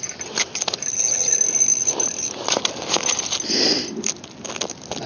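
Handling noise at a hole in the ice: a string of sharp clicks, clinks and knocks with some rustling, as slush and ice chips are worked by hand.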